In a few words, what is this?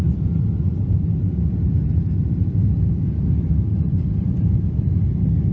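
airliner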